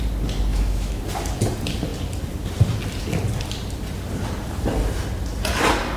La Friche - Spatioport / Tentative - Simka 2 - Plastic
Rheims, France, December 2011